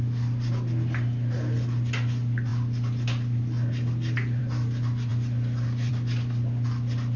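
Fingers rubbing and scratching through pulled-back natural hair in short, faint strokes, over a steady low hum.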